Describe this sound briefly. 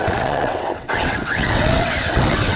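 Onboard sound of an Arrma Fireteam 6S RC truck driving hard: the whine of its 2050Kv brushless motor rises and falls through repeated bursts of throttle, over drivetrain and tyre noise.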